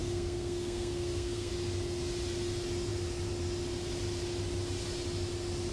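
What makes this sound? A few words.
spray gun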